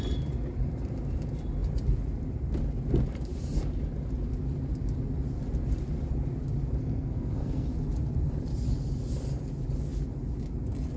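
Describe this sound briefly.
Steady road and engine rumble of a vehicle driving along.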